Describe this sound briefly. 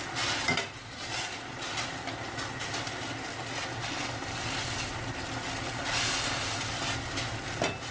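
Eggplant pieces sizzling in a stainless steel frying pan in a sauce of soy sauce, chili, garlic and water, while a spatula stirs and turns them.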